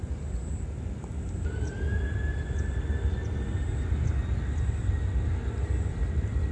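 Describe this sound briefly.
Distant jet airliner's turbofan engines spooling up for takeoff: a low rumble.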